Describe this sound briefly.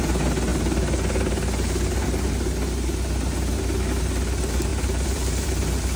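Tractor-driven Vishwakarma multicrop thresher running steadily while threshing sesame plants: a constant low engine hum with a broad rushing noise over it, unchanging throughout.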